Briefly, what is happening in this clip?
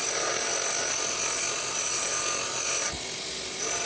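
Belt sander of a Ryobi bench grinder/sander running steadily while a spring-steel knife blade is ground on the belt.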